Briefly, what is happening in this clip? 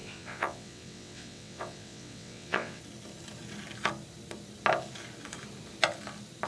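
The metal end of a paintbrush tapping lightly on window glass and frame: about fifteen sharp, irregularly spaced taps over a faint low hum.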